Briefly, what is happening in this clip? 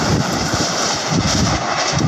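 A double-headed diesel passenger train.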